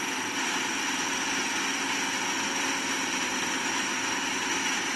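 Turbine driven by the reactor's steam and hot air, running at speed: a steady rushing noise with a thin, steady high whine, heard as played back in a lecture room.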